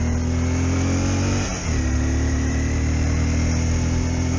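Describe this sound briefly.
Small sport motorcycle engine on the road.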